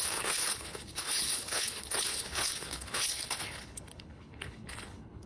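A white-bellied caique digging and thrashing through a metal tin full of small loose pieces: rapid rustling, crinkling strokes about two or three a second, dying down to a few faint rustles after about three and a half seconds.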